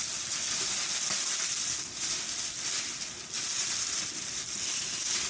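Tissue paper rustling and crinkling as it is unwrapped, with one sharper crackle a little over a second in.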